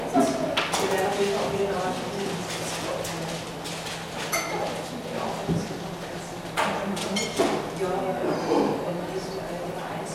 Berliner Vorstadt, Potsdam, Deutschland - Kantine